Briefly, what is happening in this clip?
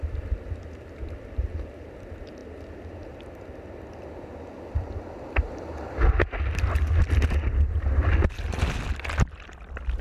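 Seawater rushing and splashing over a camera at surfboard level in the surf, with heavy buffeting rumble on the microphone.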